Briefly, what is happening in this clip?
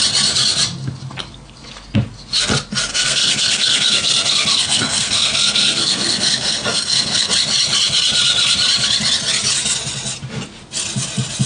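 Sugimoto Japanese kitchen knife being sharpened on a wet 500-grit Shapton Glass whetstone: runs of fast back-and-forth rasping strokes of steel on stone, broken by short pauses, with a few sharp clicks.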